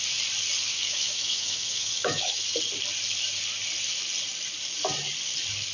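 Garlic-ginger paste sizzling steadily in hot oil in a wok, stirred with a wooden spatula that scrapes and knocks against the pan a few times.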